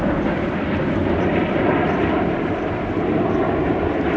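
Airbus A380's four Rolls-Royce Trent 900 turbofan engines as the airliner flies overhead: a steady jet rumble with a faint steady whine.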